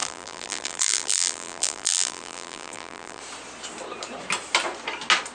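Packages being wrapped by hand: a handful of short, sharp rustles and crinkles of paper, loudest in a cluster about a half to one and a half seconds in, with a few fainter ones near the end.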